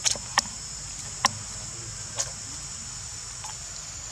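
Steady high-pitched chorus of insects, with a few sharp clicks in the first half, the loudest about one and a half seconds in.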